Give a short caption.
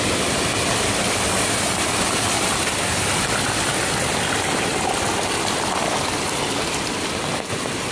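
Heavy rain falling in a steady hiss, mixed with muddy runoff water rushing down a ditch channel. Scattered sharp taps of drops land close by.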